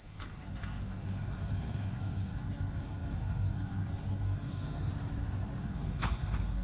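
Insects, crickets or cicadas, trilling in a continuous high-pitched drone, over a low rumble.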